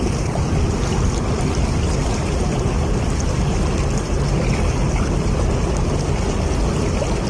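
Small sea waves washing and lapping over shoreline rocks, a steady watery rush.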